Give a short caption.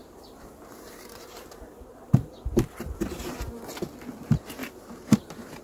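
Wooden hive frames and a metal hive tool knocking and scraping against a wooden hive box as a brood frame is set in and the frames are pushed together.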